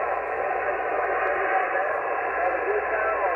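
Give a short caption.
Single-sideband HF radio receiving a distant station on the 20-metre band: a weak voice deep in hiss and static, in narrow, thin audio with nothing above about 3 kHz, plus a few faint steady whistles. The signal is fading in and out under poor band conditions.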